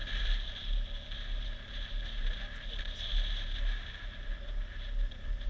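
A vehicle's engine running steadily under load, a continuous low rumble with a steady higher drone above it, as it climbs a rough mountain dirt road.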